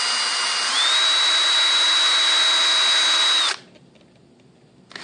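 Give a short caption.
Cordless drill with a small bit pre-drilling a pilot hole in a composite glider wing. After a few quick blips of the trigger.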